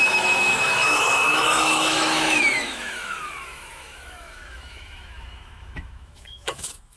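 Royal commercial upright vacuum cleaner running steadily, then switched off about two and a half seconds in, its motor whine falling in pitch as it winds down. A few light knocks follow near the end.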